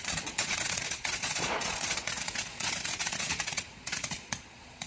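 Ground fountain firework spraying sparks: a steady hiss packed with rapid crackling pops. It falls away briefly twice near the end and then picks back up.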